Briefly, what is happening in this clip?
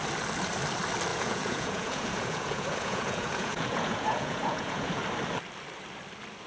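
River current flowing, a steady rush of moving water.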